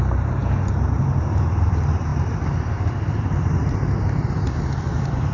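A steady low rumble with a faint hiss above it, and a few faint clicks.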